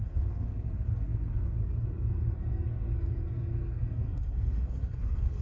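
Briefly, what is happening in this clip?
Diesel route bus heard from inside the cabin, first idling with a steady hum.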